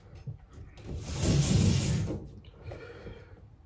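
A man breathing out, one long breath of about a second and a half, followed by a fainter breath.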